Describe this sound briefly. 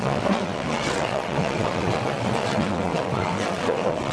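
Moving passenger train heard from inside an old carriage: a steady clatter of wheels over rail joints, with the carriage rattling and knocking throughout.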